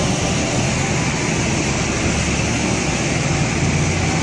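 Tractor-trailer's diesel engine running steadily, heard from inside the cab: a low, even hum under loud wind and road noise.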